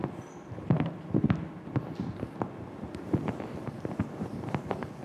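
Irregular light knocks and taps, the loudest about half a second in, as a blackboard eraser is looked for, picked up and handled at a chalkboard.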